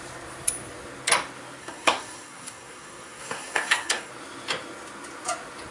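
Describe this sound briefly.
Steel hand tools clinking on a tight suspension nut and bolt as a breaker bar and wrench are fitted and shifted on it.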